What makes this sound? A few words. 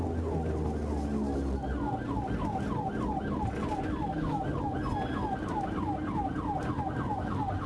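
police siren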